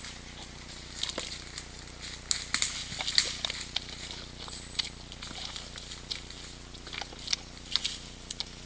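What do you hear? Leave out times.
Red deer moving about in a mud wallow: scattered, irregular soft clicks and squelches of hooves and muzzle in wet mud, in two busier stretches, over a faint steady hum.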